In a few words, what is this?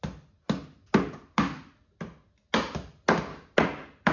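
knife chopping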